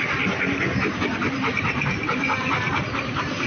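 Black Labrador retriever panting quickly, about three to four breaths a second, growing fainter toward the end.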